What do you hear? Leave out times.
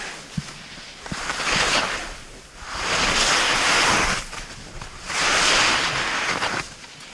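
Skis scraping and hissing over snow in quick rhythmic turns through moguls.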